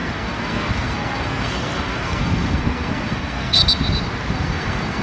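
Wind buffeting the microphone, a steady low rumble over an outdoor background, with a short high two-pulse chirp about four seconds in.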